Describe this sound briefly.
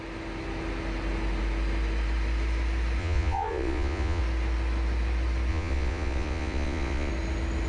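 V/Line N-class diesel locomotive, with its EMD two-stroke V12, running loud as it hauls a passenger train past along the platform.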